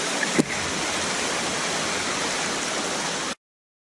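Ocean surf washing in the shallows, a steady rushing hiss, with one sharp thump about half a second in. The sound cuts off suddenly near the end.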